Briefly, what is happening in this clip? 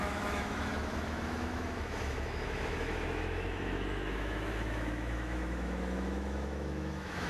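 Heavy diesel trucks driving past one after another, their engines running loud and steady.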